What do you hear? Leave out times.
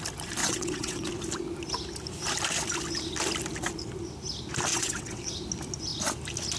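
Small dog splashing and sloshing in shallow water in a plastic kiddie pool, in irregular short splashes as it moves about.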